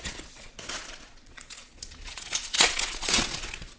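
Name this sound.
card pack wrapper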